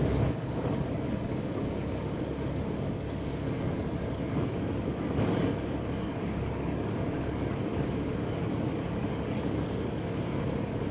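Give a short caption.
Khlong Saen Saep canal express boat's diesel engine running at cruising speed, a loud steady drone mixed with water churning in the wake, heard from the open rear deck. It swells briefly louder a few times.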